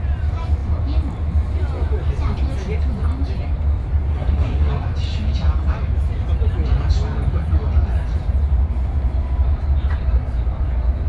Huashan Road, Shanghai - Line 11 (Shanghai Metro)
from Jiaotong University Station to Xujiahui station, Walking through the subway station, Binaural recording, Zoom H6+ Soundman OKM II
Shanghai, China